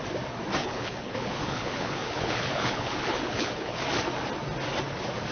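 Nylon tent fabric rustling and crinkling as it is pulled from its bag and shaken out over stony ground, in short irregular swishes. Under it runs a steady high-pitched insect drone.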